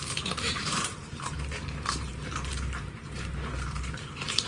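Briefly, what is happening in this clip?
Pembroke Welsh corgis chewing raw cabbage leaves: an irregular run of crisp crunches and bites, with a few louder crunches now and then.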